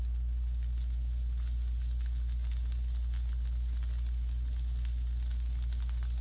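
Diced pancetta sizzling and crackling as it is dropped into a stainless steel skillet of duck fat that is a little too hot, over a steady low hum.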